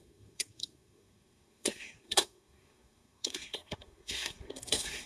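Mostly near silence, broken by faint handling clicks and scrapes as a small motor unit with plastic gears is handled against its metal bracket inside the photocopier: a few isolated clicks, then a busier run of clicks and rustling near the end.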